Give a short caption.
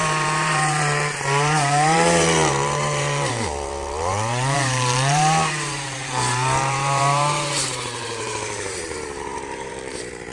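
Zenoah Komatsu BC4500 two-stroke brushcutter engine running at high revs while cutting grass. Its pitch dips and climbs again about a dozen times as it works.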